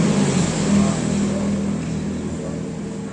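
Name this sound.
vehicle engine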